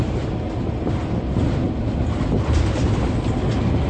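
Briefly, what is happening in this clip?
Scania N94UB OmniCity bus heard from inside the saloon: its 9-litre five-cylinder diesel engine and running gear rumble steadily as it drives along.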